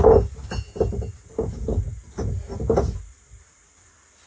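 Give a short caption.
Stones being set into a dry-stacked rock wall.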